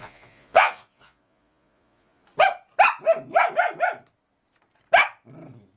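Small dog barking in short barks: one about a second in, then a quick run of about six between two and a half and four seconds in, and a last one just after five seconds with a low rumble trailing it.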